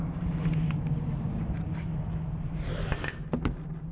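Handling noise from a handheld camera being carried and then set down on a table: rustling and light clicks, with a few sharp knocks about three and a half seconds in as it comes to rest. A steady low hum runs underneath.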